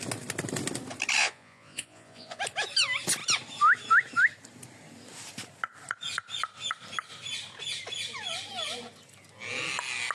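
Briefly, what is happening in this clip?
Rose-ringed parakeets calling: short rising chirps in quick runs of three to five, with sharp clicks scattered throughout.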